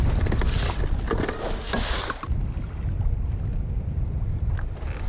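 Wind rumbling on the microphone and choppy water lapping against a boat, with a few small knocks. The rumble and splashing are loudest at first and drop off about two seconds in.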